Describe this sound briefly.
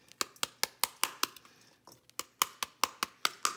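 Heavy knife handle tapping rapidly on the skin of a cut pomegranate held over a steel bowl, knocking the seeds loose.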